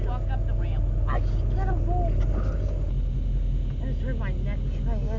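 An engine idling with a steady low rumble, with people's voices calling out over it.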